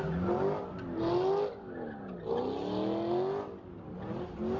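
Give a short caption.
A car doing donuts with its tyres spinning and squealing.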